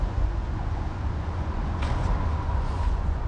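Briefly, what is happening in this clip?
Riding a bicycle in traffic: a steady, fluctuating low rumble of wind and road noise, with a few short knocks or clicks along the way.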